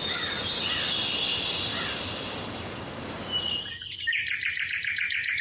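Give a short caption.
Wild birds singing.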